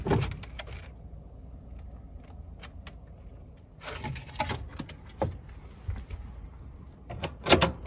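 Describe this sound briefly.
Sporadic light clicks, knocks and a brief rustle from a wooden rabbit hutch as its small metal door latch is worked by hand and the rabbit moves about inside.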